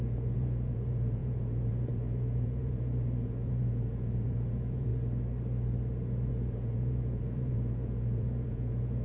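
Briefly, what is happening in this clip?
Steady low-pitched machine hum, a deep drone with fainter higher tones that does not change, which the resident takes for machinery running in a neighbouring apartment.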